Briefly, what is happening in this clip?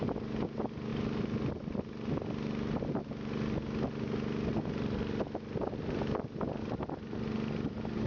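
Engine of a narrow longtail river boat running steadily under way, an even hum, with wind gusting on the microphone.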